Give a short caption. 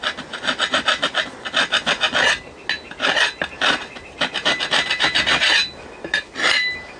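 Hand file rasping back and forth across the steel head of a Collins double-bit axe in quick strokes.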